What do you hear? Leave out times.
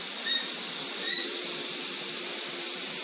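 Compressed-air spray gun spraying paint: a steady hiss that stops for a moment a few times as the trigger is released.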